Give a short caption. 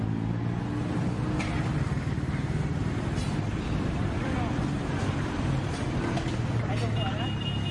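Busy street-market ambience: people talking all around and motor vehicle engines running close by, their pitch rising and falling as they move.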